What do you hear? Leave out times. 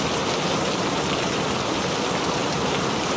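Steady rain falling, an even, unbroken hiss that neither swells nor fades.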